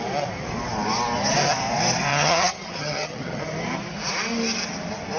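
Motocross race engines revving across the track, their pitch rising and falling as the riders work the throttle, with a short dip in loudness about halfway through.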